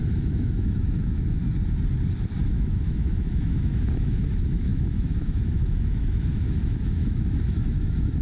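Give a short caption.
A car driving, with wind rushing over the microphone and a steady low rumble of engine and road noise.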